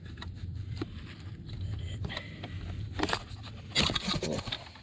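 A car running, a steady low rumble, with scattered light clicks and one sharp knock about four seconds in.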